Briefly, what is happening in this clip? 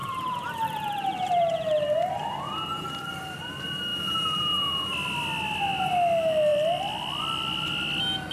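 Vehicle siren wailing.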